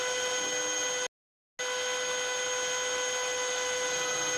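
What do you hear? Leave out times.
Boeing 737-400 hydraulic system powered up: a loud, steady pump whine made of several high, even tones over a hiss, as the system drives the ailerons.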